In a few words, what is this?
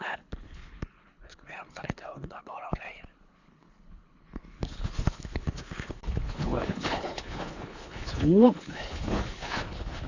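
whisper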